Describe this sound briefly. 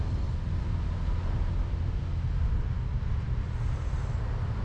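Motorcycle engine running at low speed in slow, congested traffic, mixed with the steady hum of surrounding cars, trucks and motorbikes.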